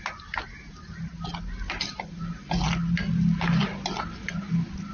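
A spoon stirring ginger and green chillies in a clay cooking pot, a string of irregular clicks and scrapes against the pot.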